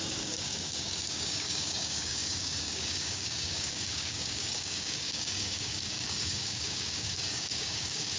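Steady rain falling, a continuous hiss with scattered small ticks of drops landing.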